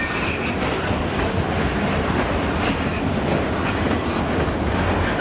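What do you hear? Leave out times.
Freight train of centerbeam flatcars rolling steadily past, with wheels rumbling and clattering over the rail joints.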